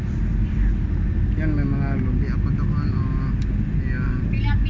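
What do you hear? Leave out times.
Steady engine drone and road noise of a moving road vehicle, with people's voices talking over it for much of the time.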